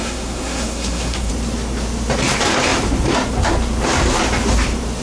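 Someone rummaging through household storage, with a cluster of knocks and rustles starting about two seconds in and lasting a couple of seconds, over a faint steady low hum.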